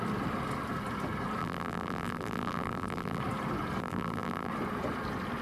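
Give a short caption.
A ship's diesel engine running steadily: a constant hum with a droning whine above it, broken by a few brief knocks.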